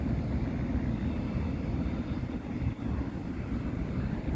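Boeing 737-700's CFM56-7B turbofans at takeoff thrust: a steady, loud jet rumble with a hiss above it as the airliner rolls and lifts off. It cuts off abruptly just before the end.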